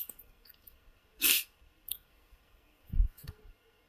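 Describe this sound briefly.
Computer mouse clicking: a dozen or so sharp, irregularly spaced clicks, with a couple of soft low thumps among them.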